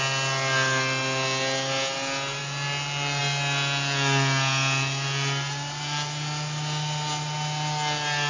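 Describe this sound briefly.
DeWalt benchtop thickness planer running with a high motor whine.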